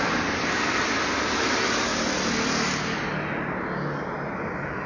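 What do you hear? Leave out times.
Road traffic on a city street: a vehicle passing.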